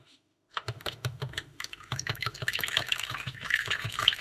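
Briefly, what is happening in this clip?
Water pouring steadily into a small glass-lined pool.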